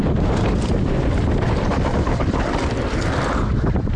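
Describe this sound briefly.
Wind buffeting the camera's microphone at speed, over the rumble of a Scott Gambler downhill mountain bike's tyres on a rough gravel and dirt track. Frequent small knocks and rattles come from stones, chain and suspension throughout.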